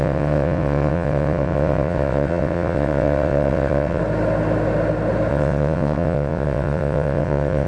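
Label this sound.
skid steer engine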